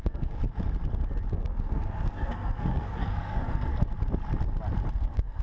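Wind buffeting the microphone of a boat-mounted action camera: a loud, steady low rumble broken by many short crackles.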